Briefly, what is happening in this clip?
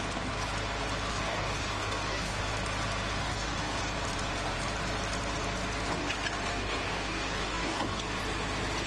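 Heavy diesel logging machinery running steadily, loud and noisy, with a steady low engine drone.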